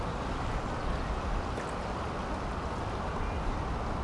Woodin's Way, Oxford - on bridge over Castle Mill Stream
sound of water and city ambience heard on bridge over Castle Mill Stream
(Sony PCM D50)
Oxford, Oxfordshire, UK, 12 March 2014, 13:05